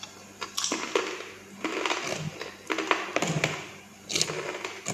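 Crisp fried spinach chips crunching as they are bitten and chewed, in an irregular run of crackly bites. Near the end comes a dry crackle as another large chip is lifted out of a plastic tub.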